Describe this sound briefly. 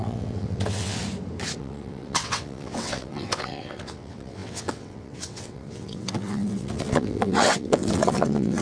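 Cardboard trading-card boxes and foil packs being handled on a tabletop: scraping, knocking and rustling packaging.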